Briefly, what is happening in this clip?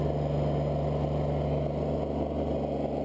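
Engine of a snow-plow vehicle running steadily under load as its blade pushes through deep snow.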